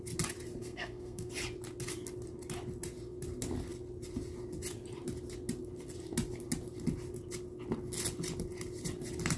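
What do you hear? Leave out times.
Two small dogs play-fighting on a hard plank floor: rapid, irregular clicking and scrabbling of claws, with panting.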